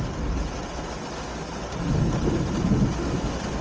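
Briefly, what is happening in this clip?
Thunder rolling in several low waves over steady rain.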